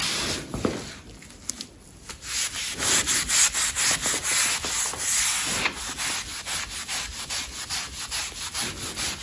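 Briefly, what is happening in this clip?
A cloth scrubbing a quartz worktop in repeated rubbing strokes, stopping briefly a few times.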